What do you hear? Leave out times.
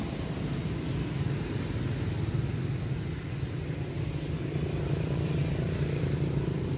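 Steady motor traffic noise: a constant low engine hum, with vehicles swelling past now and then.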